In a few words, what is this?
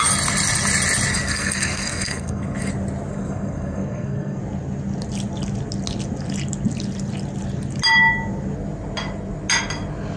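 dishes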